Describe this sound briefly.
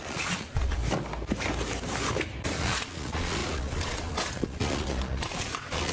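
Close-up handling sounds of packing: a dense, irregular run of clicks, taps and crinkles as plastic toiletry tubes, jars and pouches are handled and the fabric and mesh compartments of a soft suitcase are worked.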